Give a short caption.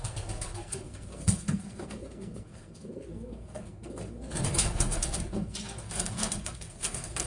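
Racing pigeons cooing in a loft.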